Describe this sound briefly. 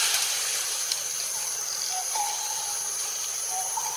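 Steady high-pitched insect chorus with a faster pulsing layer above it, and faint short chirps scattered through.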